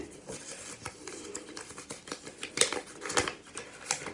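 Scattered small clicks, taps and rustles as a package's contents are handled and unwrapped, with a few sharper clicks about three seconds in.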